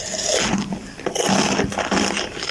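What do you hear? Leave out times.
Crunching and chewing of crispy, salty Fonzies corn-and-cheese snack sticks in the mouth.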